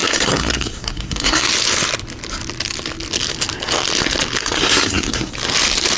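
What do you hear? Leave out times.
Foil trading-card pack wrappers being torn open and crumpled in the hands: irregular crinkling and crackling, with a few sharper, louder tears.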